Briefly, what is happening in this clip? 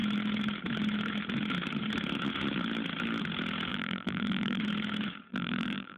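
Subwoofer playing loud, distorted bass with a rough, buzzy sound.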